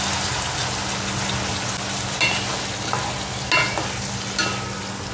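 Tomato and carrot sauce sizzling in a nonstick wok, a little water just poured in, with a wooden spatula stirring and knocking against the pan a few times in the second half.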